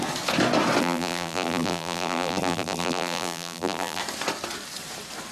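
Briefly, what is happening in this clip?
Dry leaves and debris rustling and crackling.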